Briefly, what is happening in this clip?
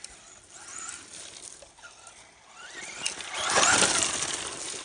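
Brushless electric motor of a Tamiya Super Levant RC truck whining as the truck runs over a grass lawn.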